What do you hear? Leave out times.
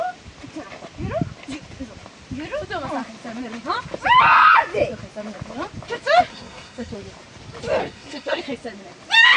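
Women's raised voices in a quarrel, shouting and crying out in separate bursts.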